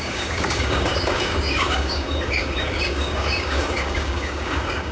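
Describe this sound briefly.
A train running at the station, with a steady low rumble from its engine and wheels on the rails.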